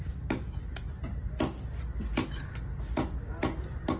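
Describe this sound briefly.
Heavy knife chopping parrot fish into pieces on a wooden log block.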